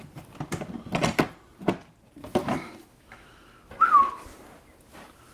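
Handling noise as the hatch cover of an RC speedboat is worked loose and lifted off: a run of short knocks and clicks, then a short whistle-like squeak falling in pitch about four seconds in.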